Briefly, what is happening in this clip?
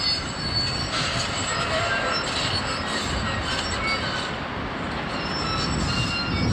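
Construction machinery running steadily: a truck-mounted concrete pump and a concrete mixer truck working together, a continuous low rumble with scattered short, high metallic squeals.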